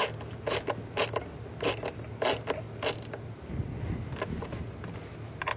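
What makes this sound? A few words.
ratchet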